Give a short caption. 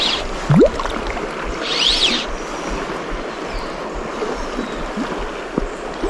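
Shallow river running over a stony bed: a steady wash of flowing water.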